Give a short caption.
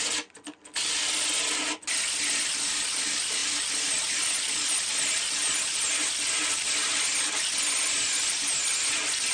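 Electric drill spinning a hole saw as it cuts through plywood.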